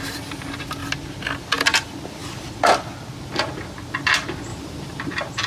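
A few scattered light clicks and taps of hard plastic and metal, as the electric scooter's deck panel is lifted off its frame and handled. The sharpest click comes about three seconds in.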